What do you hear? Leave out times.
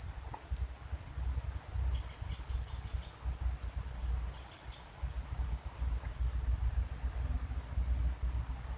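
A faint, steady, high-pitched insect chorus drones without a break.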